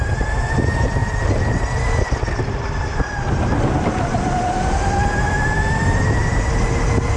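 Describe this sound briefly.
Electric go-kart motor whining under a heavy, steady low rumble, the whine's pitch rising as the kart speeds up and falling as it slows, several times over.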